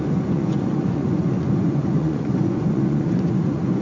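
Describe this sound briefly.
Steady cabin noise of a Boeing 747-400 climbing out after takeoff, heard from a window seat over the wing: the rush of air and the drone of its four Rolls-Royce RB211 engines at climb power.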